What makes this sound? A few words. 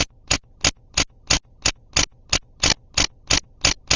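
ticks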